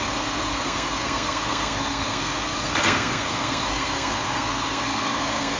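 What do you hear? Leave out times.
Wet deburring machine with a wide sanding belt and planetary disk brush heads running steadily, giving an even mechanical noise.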